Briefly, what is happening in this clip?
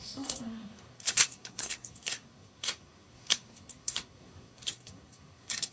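Plastic 3x3 speed cube being turned by hand: a fast, irregular run of sharp clicks and clacks as the layers snap round.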